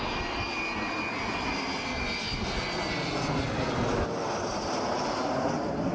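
Avro Vulcan bomber's four Rolls-Royce Olympus turbojets passing low overhead: a loud, steady jet roar with high whining tones over it that slide slightly lower and fade about halfway through.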